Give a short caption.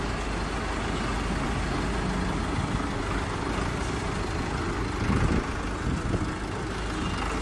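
Tractor engine running steadily at idle, a low rumble.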